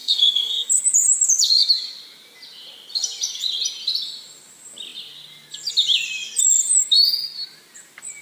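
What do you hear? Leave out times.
Songbirds singing.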